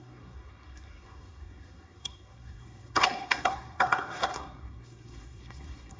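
Hard objects clattering and clinking for about a second and a half, midway through, over a steady low hum.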